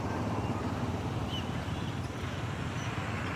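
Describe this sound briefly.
A motor engine running nearby with a steady low pulsing rumble that eases slightly, with a few faint high chirps over it.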